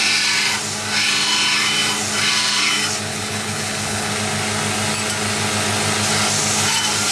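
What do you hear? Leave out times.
A hand file rasping across a steel cleaver blade in about thirteen even strokes, each with a ringing tone.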